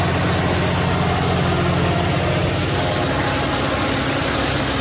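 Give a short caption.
John Deere 5045E tractor's three-cylinder diesel engine running steadily under load while it drives a John Deere MX8 rotary cutter through tall weeds.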